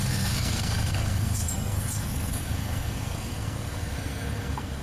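A motorcycle and support cars of a bike-race caravan passing close by, their engines and tyres making a low rumble. The rumble is loudest in the first second or so, then slowly fades. A couple of brief high clicks come about two seconds in.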